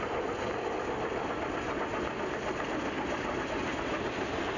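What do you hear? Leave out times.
A long freight train rolling past close by.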